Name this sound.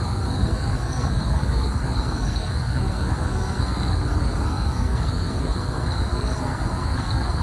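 cricket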